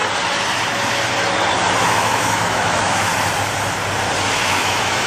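Race convoy traffic, team cars and motorcycles, passing on a rain-soaked road: a steady hiss of tyres on wet asphalt over a low engine hum.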